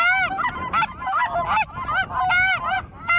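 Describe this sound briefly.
Goose calls blown by several hunters, a dense run of quick honks and clucks, mixed with the honking of the flocks of geese overhead. It goes on without a break.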